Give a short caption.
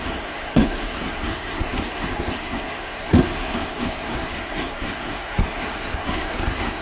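Pestle rubbed in circles over a glass slab through a layer of dry yellow powder.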